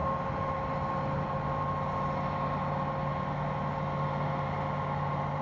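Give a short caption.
Combine harvester at work, its engine and machinery running as a steady drone with an even whine over it.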